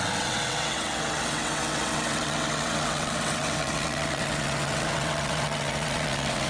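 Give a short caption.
Diesel tractor engines working hard under load as two chained tractors pull against each other.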